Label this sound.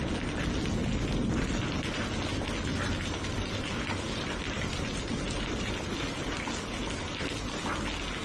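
thunderstorm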